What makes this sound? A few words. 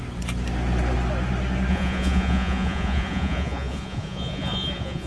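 engine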